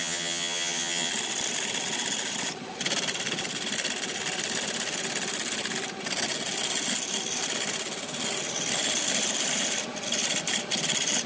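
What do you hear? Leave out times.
Turning tool cutting into a spinning segmented wooden blank on a wood lathe: a steady scraping hiss of the cut.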